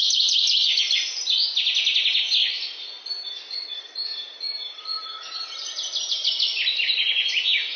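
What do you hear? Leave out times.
Birdsong.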